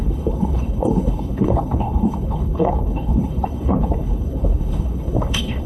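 A person drinking a carbonated drink from a glass in a series of soft gulps, about two a second, for some four seconds, followed by a few faint clicks near the end.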